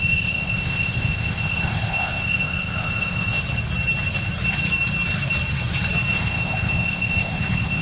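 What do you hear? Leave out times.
A steady high-pitched whine over a low rumbling noise.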